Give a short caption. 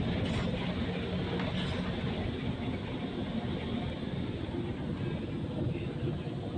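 Steady engine and road rumble heard from inside a bus cabin.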